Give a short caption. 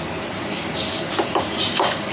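Kitchen knife dicing bell pepper on a plastic cutting board.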